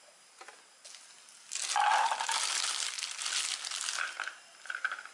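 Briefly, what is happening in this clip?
Plastic bags and food packaging rustling and crinkling in several long bursts, with scattered short rustles and light clicks in between.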